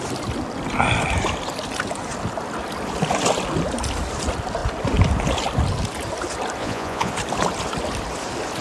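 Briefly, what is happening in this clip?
River water rushing and splashing around a packraft being paddled downstream, with irregular paddle strokes in the water.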